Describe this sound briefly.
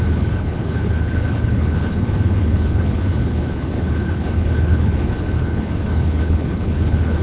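Steady low rumbling hum with a thin, steady high tone over it, unchanging throughout.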